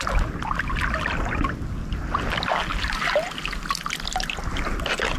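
Shallow, knee-deep seawater trickling and lapping, with scattered small clicks and splashes.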